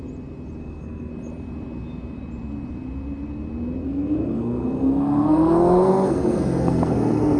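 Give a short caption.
1977 Honda CB400 Four's air-cooled inline-four engine idling steadily.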